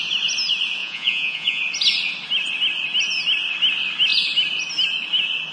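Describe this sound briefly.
Birds chirping and trilling without pause: fast high-pitched trills overlaid with repeated short, downward-sweeping chirps.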